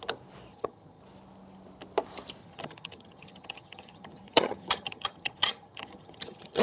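Scattered metallic clicks and clinks from an 8 mm wrench loosening a car battery's negative terminal bolt, and from the cable end being worked off the terminal.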